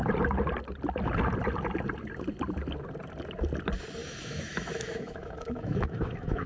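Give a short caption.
Scuba diver breathing through a regulator, heard underwater: low bubbling surges of exhaled bubbles.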